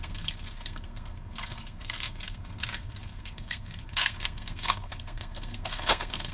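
Foil wrapper of a trading-card pack crinkling and tearing as it is opened by hand, in irregular crackles with two sharper ones about four and five and a half seconds in.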